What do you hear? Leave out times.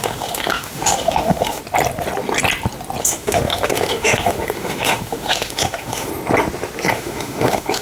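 Close-miked chewing of teeth-shaped gummy candies: a steady run of quick, wet, sticky mouth clicks and smacks as the chewy sweets are worked between the teeth.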